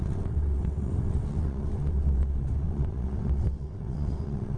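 Inside a moving X'Trapolis electric suburban train: a steady low rumble of the train running along the track, with a steady hum over it and a few faint clicks.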